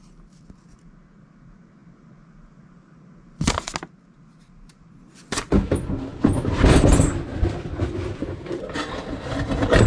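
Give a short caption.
Metal parts and tools being handled during appliance repair work: irregular clatter, knocks and scraping.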